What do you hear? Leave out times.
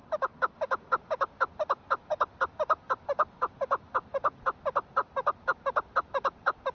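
Chukar partridge calling.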